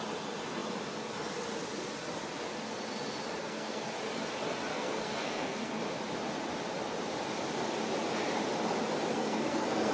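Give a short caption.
São Paulo Metro Line 1 stainless-steel train pulling out of the station.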